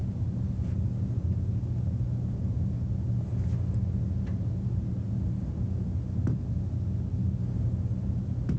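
A steady low hum, with two short sharp taps about six and a half seconds in and two seconds later: a rubber-headed reflex hammer striking the patellar tendon just below the kneecap to test the knee reflex.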